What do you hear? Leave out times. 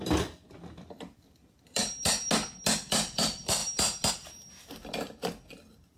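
Claw hammer striking a steel flat pry bar to drive it behind a metal electrical box nailed to a wooden stud.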